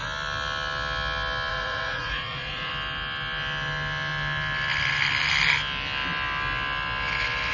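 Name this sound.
hair clipper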